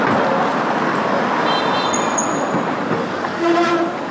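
City street ambience: steady traffic noise, with a short steady tone about three and a half seconds in.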